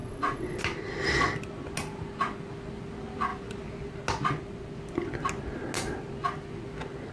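A hook pick and tension wrench in a pin-tumbler euro-profile cylinder lock, making scattered light metallic clicks at irregular intervals as the pins are probed and set. Two of the clicks, about four and five and a half seconds in, are louder than the rest.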